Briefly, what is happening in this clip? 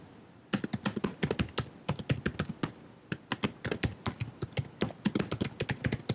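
Typing on a computer keyboard.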